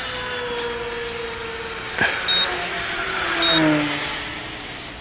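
Electric-powered RC model airplanes flying past overhead: the whine of their motors and propellers slides down in pitch as each plane goes by, several at once and loudest about three seconds in. Two short high beeps sound in the middle.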